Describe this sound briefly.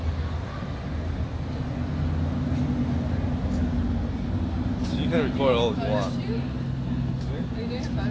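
Street traffic.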